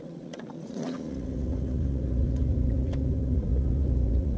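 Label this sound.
trolling motor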